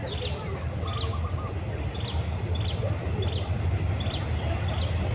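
Bird chirping: a string of short, high chirps repeated about once a second, over a steady low rumble.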